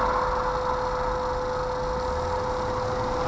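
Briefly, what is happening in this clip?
Car engine and road noise heard from inside a slow-moving car through a dashcam microphone, with a constant pitched hum underneath. A few swells of louder rushing noise come and go.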